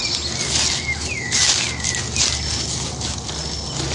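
Dry leaves and plant stems rustling and brushing as someone moves in among the plants, with a few brief louder brushes around the middle and a faint bird chirping behind.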